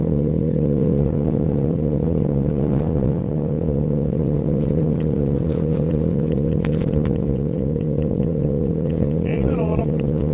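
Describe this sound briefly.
A small engine running steadily at a constant speed, a level hum that does not change pitch.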